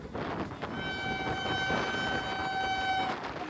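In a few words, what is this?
train horn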